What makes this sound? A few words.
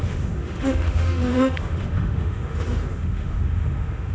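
insect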